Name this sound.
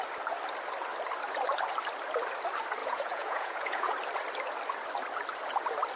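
water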